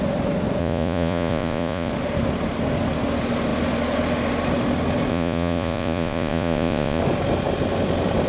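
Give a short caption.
A vehicle's engine drone, steady and unbroken, under a constant rushing noise of travel.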